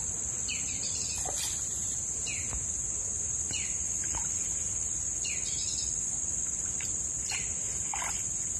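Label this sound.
bird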